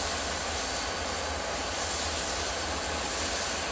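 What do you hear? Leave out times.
GE ES44AH diesel-electric locomotives' engines running, a loud steady drone with a faint steady whine above it.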